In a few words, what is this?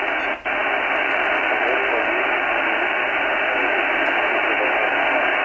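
radio receiver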